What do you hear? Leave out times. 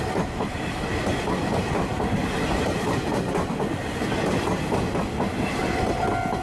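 Taiwan Railways Chu-Kuang Express coaches running past, their wheels clicking rapidly over the rail joints, the clatter easing as the train draws away.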